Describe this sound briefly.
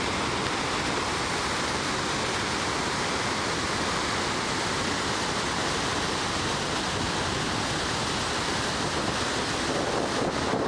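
Niagara Falls pouring onto the rocks below: a loud, steady rush of falling water.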